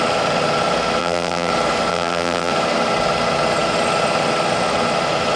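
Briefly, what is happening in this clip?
Milling machine running a small 4 mm end mill through the flange of a broach bushing.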